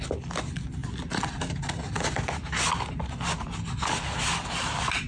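A cardboard album box being handled and opened: the album sliding out of its card outer box with scraping and rustling, amid many light taps and clicks on the card. A sharp click about five seconds in is the loudest sound.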